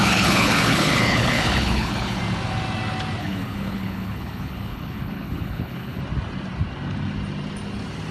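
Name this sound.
garbage truck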